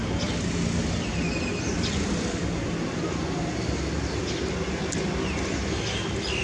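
Steady low engine-like hum, with a few short high chirps over it and one sharp click about four and a half seconds in.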